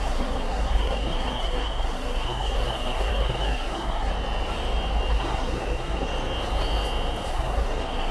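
Passenger ferry's engines droning steadily, heard inside the cabin as a deep continuous rumble, with a faint steady high-pitched whine over it.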